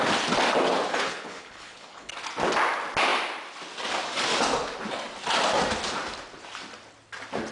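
Broken drywall (gypsum board) pieces being handled and dragged, scraping and rustling in repeated rough swells, with a sharp knock about three seconds in.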